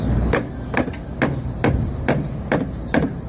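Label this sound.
hammer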